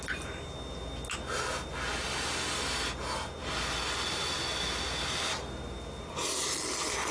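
Ramyeon noodles slurped from a bowl: a long noisy slurp near the end, louder than the faint mouth and breathing sounds and two small clicks before it.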